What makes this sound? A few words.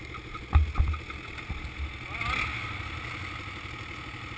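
dirt bike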